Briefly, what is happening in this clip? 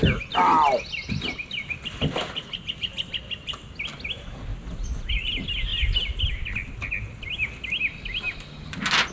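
A songbird chirping over and over in quick short runs, with a few sharp knocks from work on the roof.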